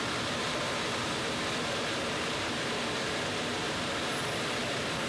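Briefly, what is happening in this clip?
Pulverized coal burner firing: a steady, loud rushing noise of the flame and combustion air.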